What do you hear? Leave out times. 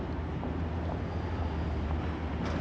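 Loud, steady vehicle and traffic noise: a dense hiss over a low hum, with engine tones that step in pitch now and then.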